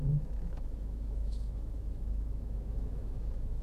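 Steady low rumble inside the cabin of a 2020 MINI Cooper S Countryman, its engine running as the car creeps into a parking manoeuvre. A faint short high tick comes about one and a half seconds in.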